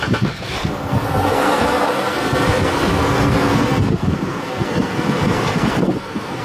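Dodge Charger's 3.6-litre V6 cranking for about a second, catching and then idling steadily. It is started just after an alternator replacement, with the new alternator charging: the battery voltage rises to about 13.9 V.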